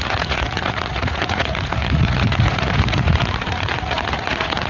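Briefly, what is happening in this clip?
Rain pattering on an umbrella canopy overhead, a dense crackle of many small drop hits.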